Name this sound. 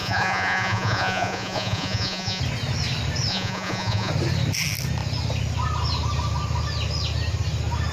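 chicken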